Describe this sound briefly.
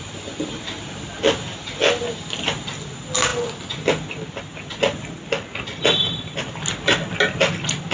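A person eating by hand and chewing close to the microphone.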